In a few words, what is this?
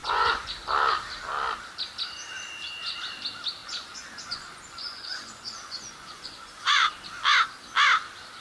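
crow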